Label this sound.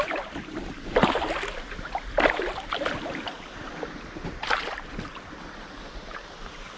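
fish splashing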